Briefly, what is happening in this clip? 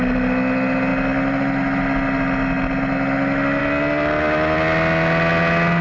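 2011 Suzuki GSX-R750 inline-four engine through a full Yoshimura exhaust, heard onboard at race pace. Its note rises and falls repeatedly with the throttle and gear changes.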